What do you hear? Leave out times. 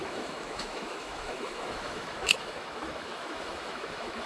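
Small mountain stream running over stones, a steady rush of water.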